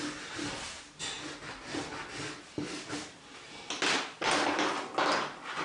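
Wax crayon rubbing across paper in short repeated strokes. About three and a half seconds in, louder clattering as a hand picks through a pile of crayons and pastels.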